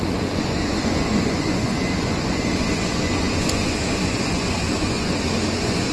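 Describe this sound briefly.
Steady low background rumble, strongest in the bass.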